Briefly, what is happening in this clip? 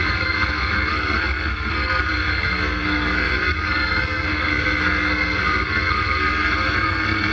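Motorcycle engine running under way, its note rising and falling with the throttle.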